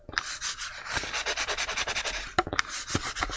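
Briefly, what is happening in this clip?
Folded cardstock handled and pressed by hand.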